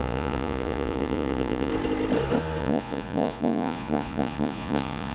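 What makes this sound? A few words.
dirt bike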